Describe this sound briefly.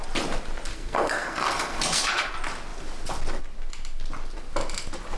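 Clattering and clinking of hard objects: many knocks in quick succession.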